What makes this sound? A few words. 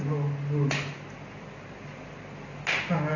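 finger snap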